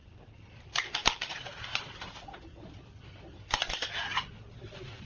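A serving spoon scraping and clinking against a small saucepan as baked beans are spooned out onto plates, in three short bouts of scrapes and taps: about a second in, around four seconds in, and near the end.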